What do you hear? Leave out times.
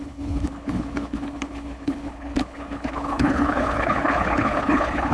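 Trona Railway Baldwin diesel locomotives working a freight train.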